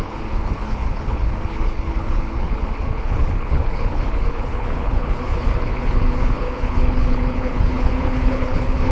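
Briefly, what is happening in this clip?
Wind buffeting the microphone of a handlebar camera on a bicycle riding downhill at speed, with a steady low hum from the moving bike that wavers slightly in pitch and fades in and out.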